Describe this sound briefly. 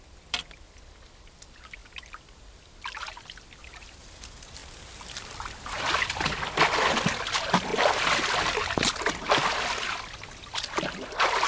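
Bathwater splashing and trickling in a tub as someone scoops it over her shoulders.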